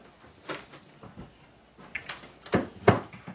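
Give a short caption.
Scattered plastic clicks and knocks of a battery charger and its cord being handled and plugged into a wall socket.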